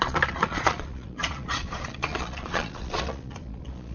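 Hands handling a small plastic bottle and measuring spoons: a quick run of irregular small clicks and ticks that stops a little over three seconds in.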